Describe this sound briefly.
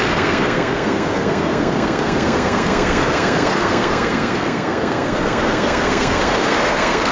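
Small waves breaking around rocks and washing up a sandy shore.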